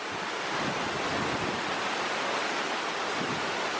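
Waterfall water rushing and splashing down over rocks close by, a steady rush that grows louder over the first second.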